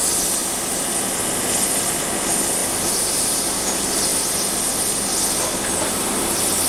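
Liquid nitrogen hissing steadily as it boils off around a frosted, foam-insulated nozzle, a loud even hiss strongest in the high range. A faint low hum runs underneath.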